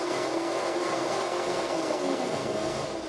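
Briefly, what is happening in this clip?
Chevrolet small-block V8 crate engine (a ZZ4 350 with a hot cam and Fast Burn heads) running on an engine dynamometer.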